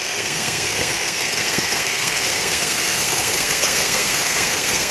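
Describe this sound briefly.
Two Chaos Fireworks ground fountains, Sonate and Caress, spraying sparks with a steady rushing hiss.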